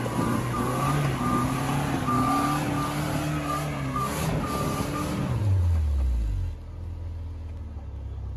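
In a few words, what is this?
car engine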